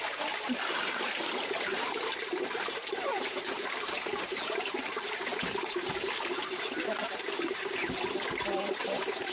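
Water trickling and splashing, with scattered small knocks.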